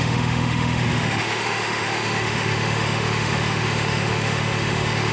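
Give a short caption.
Small crawler bulldozer's diesel engine running under work.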